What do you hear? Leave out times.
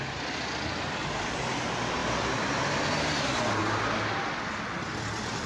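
Street traffic.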